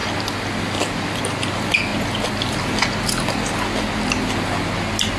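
Close-up chewing and mouth sounds of someone eating, with scattered small clicks of chopsticks against the plates; two sharper clicks come about one and a half and five seconds in. A faint steady low hum runs underneath.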